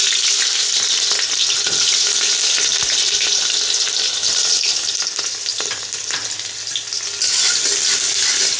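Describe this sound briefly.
Sliced onions sizzling in hot oil in a pressure cooker as they fry towards golden brown, with a spoon stirring them.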